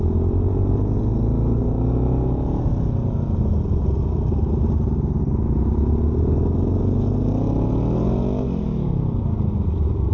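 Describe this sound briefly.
Small dirt bike engine running under way, its pitch rising and falling again and again as the bike accelerates and eases off.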